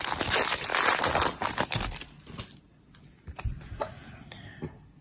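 Foil wrapper of a hockey card pack being torn open and crinkled by hand, a dense run of crackles for about three seconds. After that come only a few faint ticks as the cards are handled.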